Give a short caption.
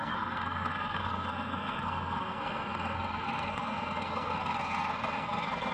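Steam locomotive passing at speed with a train of coaches.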